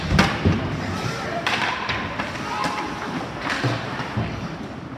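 Ice hockey play in a rink: several sharp knocks of sticks, puck and bodies against the boards, spread over a few seconds, over the scrape of skates on the ice.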